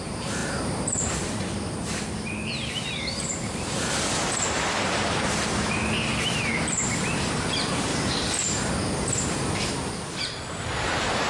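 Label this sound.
waves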